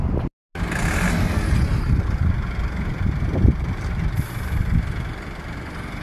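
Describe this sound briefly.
Farm tractor's diesel engine running as the tractor drives, its level rising and falling a little.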